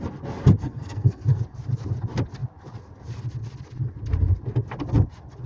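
Irregular knocks, bumps and scraping of an 18 mm plywood wardrobe carcass being pushed and shuffled into place on the floor.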